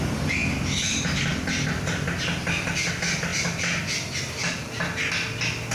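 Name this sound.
songbird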